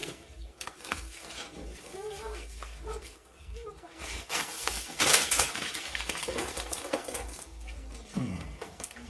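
Scuffling and rustling as a young Southern African python is pulled out from behind plastic roof underlay, with a louder rush of noise lasting over a second about four and a half seconds in. Quiet voices come and go, and someone murmurs near the end.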